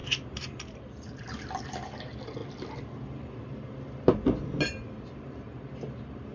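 Soju and beer being poured into a glass to mix somaek, with a few light glass clinks near the start and a cluster of louder glass knocks about three and a half to four and a half seconds in.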